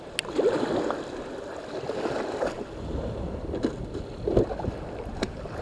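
Outdoor water and wind noise with a few sharp knocks. About two and a half seconds in, a low rumble of wind on the microphone sets in.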